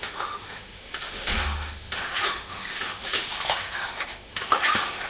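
Steel ladle stirring thin dal in a metal kadhai: the liquid sloshes and the ladle scrapes and knocks against the pan in irregular strokes.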